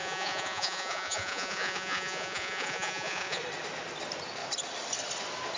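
Court sound of a live basketball game in a gym: a steady crowd hubbub with scattered sharp knocks of a basketball bouncing on the hardwood floor.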